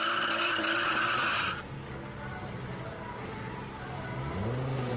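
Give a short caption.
Toyota Supra doing a drag-strip burnout.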